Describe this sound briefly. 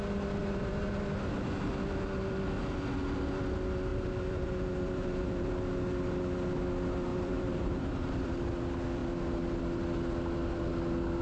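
Sport motorcycle cruising at steady freeway speed. A continuous engine hum drifts slowly in pitch under a loud, even rush of wind and road noise on the microphone.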